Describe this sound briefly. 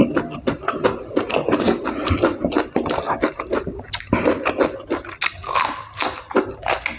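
Close-miked eating: chewing and crunching of raw vegetables and crispy fried egg with chili sambal, with wet mouth clicks and lip smacks in an irregular run of short crisp sounds.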